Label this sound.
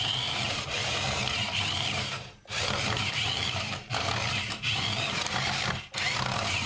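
RC car motor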